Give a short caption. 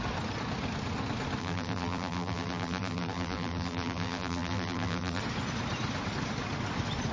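Vintage tractor engines running as tractors drive across a field, heard as a dense, steady rumble and hiss.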